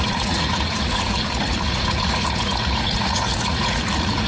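Steady background hiss with a low hum underneath, even throughout, with no distinct sound events.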